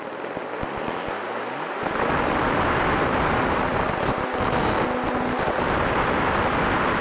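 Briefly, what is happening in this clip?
Onboard sound of a radio-controlled Cessna 188 scale model in flight: its motor and propeller, with wind rushing past the fuselage-mounted camera.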